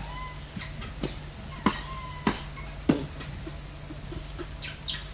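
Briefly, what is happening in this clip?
A troop of rhesus macaques feeding and scuffling.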